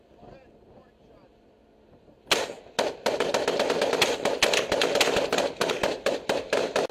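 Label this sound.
gunfire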